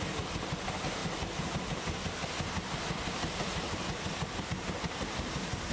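Paddle steamer Waverley under way: a fast, even low beat from its paddle wheels, over a steady rush of wind and water.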